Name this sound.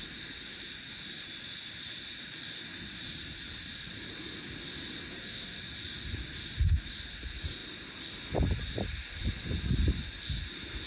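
insects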